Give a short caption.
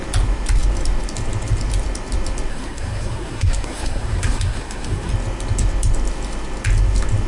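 Computer keyboard typing: irregular keystrokes clicking in small runs with short pauses between them.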